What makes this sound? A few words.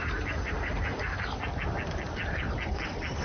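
duck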